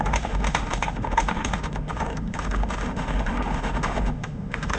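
Fast two-handed typing on a custom Exent mechanical keyboard with tall SA-profile keycaps: a dense, steady run of keystroke clacks, with a couple of brief pauses.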